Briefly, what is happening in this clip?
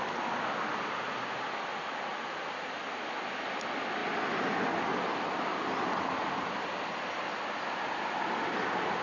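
Steady rushing outdoor noise that swells and fades several times.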